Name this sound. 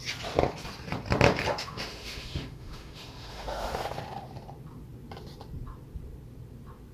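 book pages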